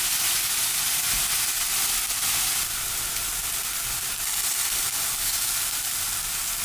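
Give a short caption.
Thin slices of beef sizzling steadily in a hot cast-iron pan as they are turned and stirred.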